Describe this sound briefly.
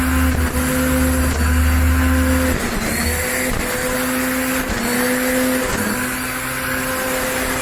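Black & Decker GrassHog 800 W electric string trimmer running with a steady high hum.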